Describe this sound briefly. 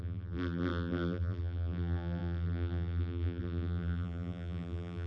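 Crate late model race car's V8 engine running hard at racing speed, its pitch rising and falling again and again as the throttle is opened and lifted.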